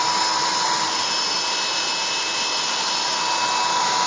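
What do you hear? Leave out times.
A Black & Decker SW105 Stowaway 1000 travel hairdryer running steadily: a constant rush of blown air with a steady high whine from its fan motor over it.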